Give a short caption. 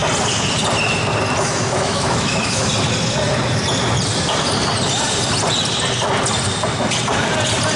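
Many basketballs bouncing on an indoor court, mixed with sneaker squeaks and players' voices, all echoing in a large sports hall.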